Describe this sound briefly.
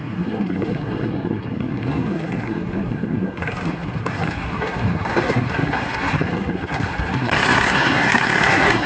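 Farm tractor's diesel engine running under load as the tractor tries to pull itself and its cultivator out of mud.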